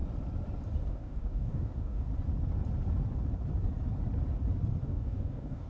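Suzuki DR650's single-cylinder four-stroke engine running steadily, with a fast, even low pulse from its firing.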